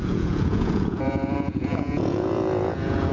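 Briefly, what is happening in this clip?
Pit bike's single-cylinder engine under way, revving up and dropping back as it changes gear.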